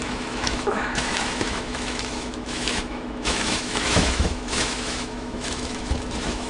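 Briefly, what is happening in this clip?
Bubble wrap and plastic packaging rustling and crinkling in irregular bursts as a full-size football helmet is lifted out of a cardboard box, with a few dull knocks of the helmet against the box.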